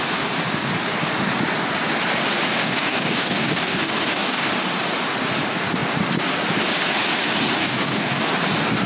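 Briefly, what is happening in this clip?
Atlantic surf breaking over a rocky shoreline shelf and washing into the rock pools: a continuous rushing of water, with wind buffeting the microphone in short low thumps.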